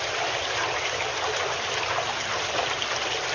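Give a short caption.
Steady, unbroken rush of flowing water, like a running stream.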